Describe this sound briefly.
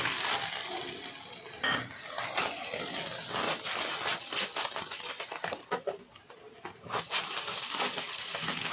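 Whole spices (cumin, cinnamon, cardamom, bay leaf, dried red chillies) sizzling and crackling in foaming butter and oil as they are stirred with a silicone spatula.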